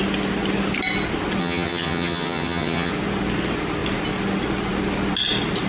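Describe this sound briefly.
Fork and spoon clinking and scraping against a plate while eating: a few separate clinks.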